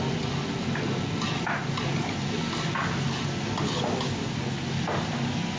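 Kimchi and vegetables sizzling in a shallow metal pan while being stirred with metal spoons. A few sharp scrapes of metal on the pan stand out, the loudest about one and a half and two and a half seconds in.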